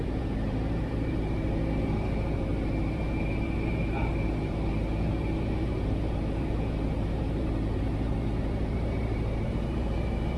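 Piper PA-22 Tri-Pacer's piston engine and propeller droning steadily, heard inside the cabin on final approach.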